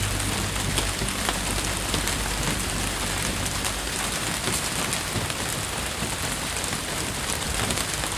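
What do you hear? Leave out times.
Steady rain falling on wet paving and puddles: an even hiss with scattered sharp drop ticks.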